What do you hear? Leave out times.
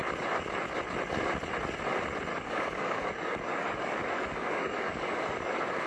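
Kovea Booster+1 dual-fuel stove burner running on pressurised liquid fuel (white gas), a loud, steady rushing noise with the fuel line fully open. The priming flame has preheated the fuel line, so the fuel now vaporises and burns with a blue flame.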